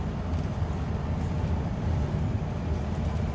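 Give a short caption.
Cabin sound of a moving Scania L94UB single-deck bus: the rear diesel engine drones low over steady road noise.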